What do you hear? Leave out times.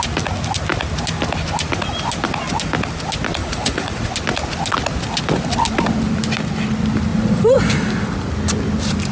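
Skipping with a jump rope on brick pavers.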